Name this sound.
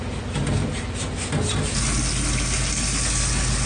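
water tap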